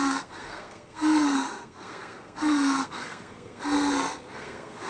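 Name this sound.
breathing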